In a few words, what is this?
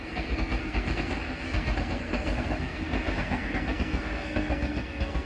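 train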